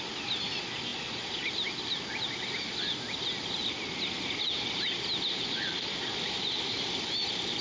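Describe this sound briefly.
Many birds chirping and calling at once, a dense chorus of short, quick notes, over a steady low background noise.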